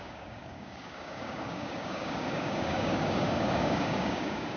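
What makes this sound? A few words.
ambient soundtrack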